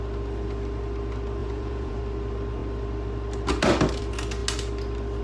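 Refrigerator door parts being handled during disassembly: a loud clatter of knocks about four seconds in, then a single sharper knock about a second later. A steady hum runs underneath.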